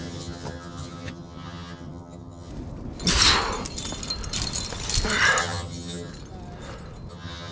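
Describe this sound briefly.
A trad climber working up a granite crack.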